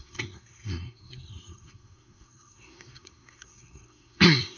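Insects droning steadily in the riverside vegetation, a thin high-pitched tone, with a few faint clicks. About four and a half seconds in comes one brief loud sound that falls in pitch.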